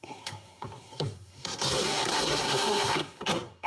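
Cordless driver spinning a screw into the wooden cabinet frame for about a second and a half, after a few light knocks from handling, with a sharp click near the end.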